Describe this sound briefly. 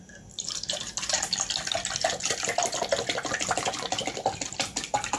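Apple juice poured from a large plastic bottle into a tall drinking glass.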